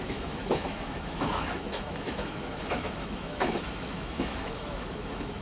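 Pakistan Railways passenger coach running on the rails, heard from its open window: a steady rumble and rush of wheels and air, with a few sharp clacks from the wheels.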